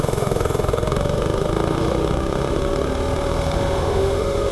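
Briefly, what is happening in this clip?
Single-cylinder Duromax 208cc minibike engine with a VM22 carburetor and header pipe, pulling hard under full throttle.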